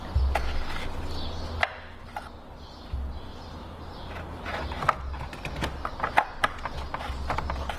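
Hard plastic clicks and knocks as an engine-bay shield is unclipped and worked loose by hand. There is one sharp click about one and a half seconds in, then a quick run of clicks and knocks in the second half.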